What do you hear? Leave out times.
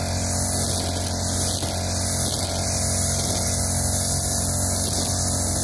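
Backpack brush cutter engine running steadily while its cutting head sweeps through tall grass, with a faint swish that comes and goes with each swing.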